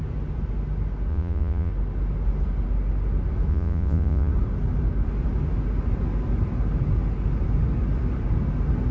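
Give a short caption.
Steady low rumble of a car driving along a paved street, mostly road and tyre noise.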